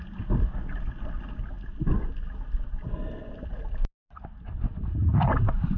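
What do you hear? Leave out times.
Muffled underwater noise picked up by a snorkeler's camera: a low rumble with irregular bubbly pops and knocks.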